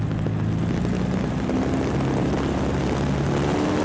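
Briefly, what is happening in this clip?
Light high-wing airplane in flight, its engine and propeller running under heavy wind rush through the open door and window.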